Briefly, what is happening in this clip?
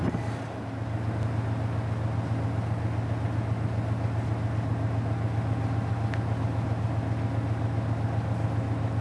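Amtrak Amfleet passenger coaches rolling past at close range, a steady rumble with fast wheel clatter. The lead GE B32-8WH locomotive's K5LA air horn sounds from up ahead.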